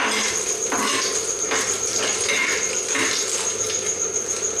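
Steel spoon scraping and knocking against a steel kadai, a stroke every half second or so, as it stirs whole cumin, cardamom and cloves sizzling in hot ghee.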